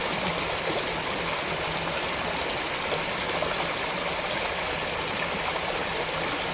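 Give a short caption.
Fast, high creek water rushing over riffles: a steady, even rush.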